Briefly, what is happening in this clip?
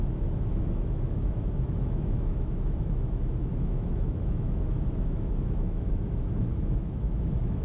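Steady wind and road noise inside the cabin of a Seat Leon Cupra with a 2.0 TSI turbo four (ABT-tuned to 350 hp) travelling at about 235–255 km/h, with a faint engine drone underneath.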